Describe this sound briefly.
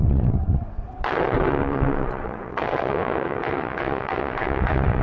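Heavy weapons fire from tanks and machine guns, echoing across a town.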